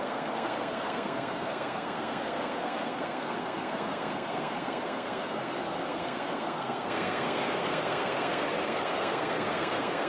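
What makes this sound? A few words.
river rapids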